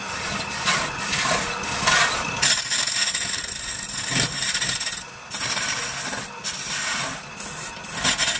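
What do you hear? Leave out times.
A hand turning tool cutting into a spinning wooden stair baluster on a wood lathe, the shavings coming off in irregular scraping bursts of varying length over the steady hum of the running lathe.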